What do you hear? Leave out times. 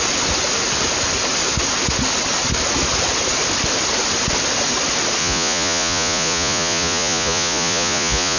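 Small waterfall pouring over a rock ledge into a stream.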